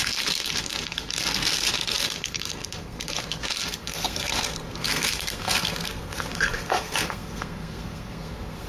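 Clear plastic packaging bag crinkling and rustling in irregular bursts as it is handled, with a sharp tap about six and a half seconds in. After that only a low steady hum is left.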